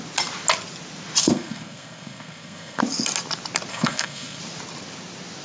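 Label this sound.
cat toy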